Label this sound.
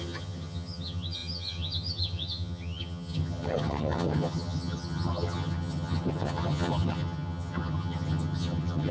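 kayak paddling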